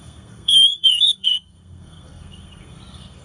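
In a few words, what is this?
thrush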